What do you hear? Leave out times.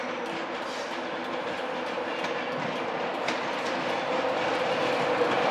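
Class 91 electric locomotive approaching, its wheel and rail noise growing steadily louder, with a few light clicks from the track.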